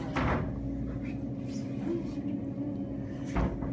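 Two sharp thumps, one about half a second in and a louder-looking one near the end, over a steady low hum.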